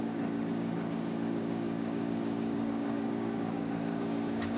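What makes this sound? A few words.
machine hum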